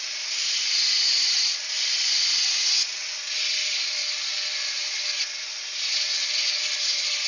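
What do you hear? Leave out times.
Belt grinder grinding a steel knife blade against its contact wheel: a harsh hissing rasp in long passes.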